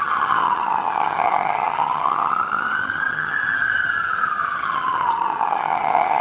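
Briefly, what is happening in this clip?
Emergency vehicle siren in a slow wail.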